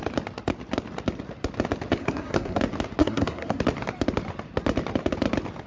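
Fireworks display going off: a fast, unbroken barrage of bangs and crackles from many shells bursting at once, easing briefly just before the end.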